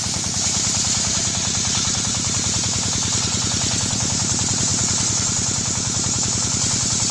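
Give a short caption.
Engine-driven portable circular sawmill running while its large blade rips a gmelina (white teak) log lengthwise.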